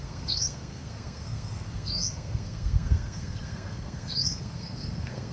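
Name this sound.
bird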